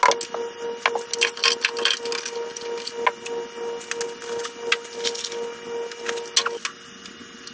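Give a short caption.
Scattered clicks and taps of hand tools and aluminium rivet parts on a workbench.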